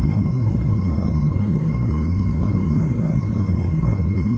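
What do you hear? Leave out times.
Boeing 737 MAX 8 climbing after take-off, heard inside the cabin beside the wing: the CFM LEAP-1B turbofan's steady deep rumble with a thin steady whine over it.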